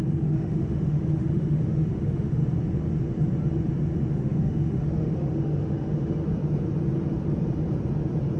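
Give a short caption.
Steady low rumble of a Boeing 787-10's GEnx engines and airflow, heard from inside the passenger cabin, even and unchanging throughout.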